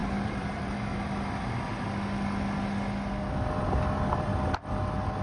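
Refrigerant recovery machine running with a steady mechanical hum while it reclaims refrigerant from an air-conditioner outdoor unit. About three and a half seconds in, the low hum stops and fainter, higher steady tones take its place, with a brief dropout in the sound near the end.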